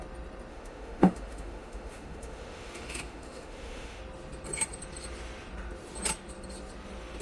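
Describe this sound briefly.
Small metal tools and parts clinking against a bare engine block during an overhaul.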